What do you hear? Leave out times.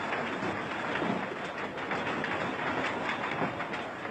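Heavy hailstorm.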